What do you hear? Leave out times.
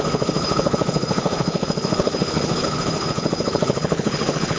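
Steady helicopter cabin noise: engine and rotor drone heard from inside the cabin, with two thin high whines held over it.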